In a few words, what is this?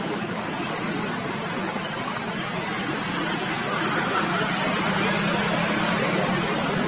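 ambient noise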